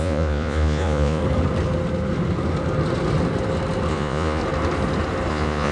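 Alstom TFS low-floor tram running past close by on street track, its rail and running noise over a steady background with a held tone.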